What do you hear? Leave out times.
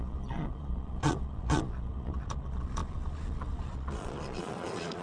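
Steady low hum of a car heard from inside the cabin.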